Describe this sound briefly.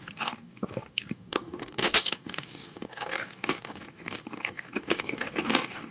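Close-miked biting and chewing of tanghulu, strawberries coated in a hardened sugar-syrup shell. The glassy candy coating cracks and crunches between the teeth in many sharp crunches, one after another.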